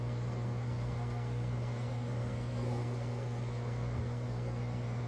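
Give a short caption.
Aquarium equipment, a pump or filter, running with a steady, unbroken low hum over a faint even hiss.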